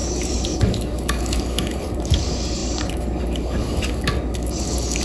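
Hands squeezing and rubbing marinade into a raw steak in a glass baking dish: faint wet squishing with scattered small clicks, over a low steady hum.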